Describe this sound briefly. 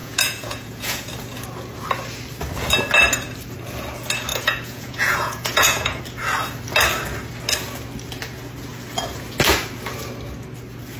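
Hands pressing and blotting freshly rinsed homemade butter in paper towels on a ceramic plate: paper rustling with scattered, irregular clinks and knocks of the plate.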